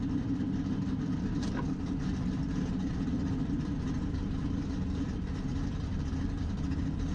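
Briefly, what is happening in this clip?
Drag-racing car's engine heard loud from inside the cabin.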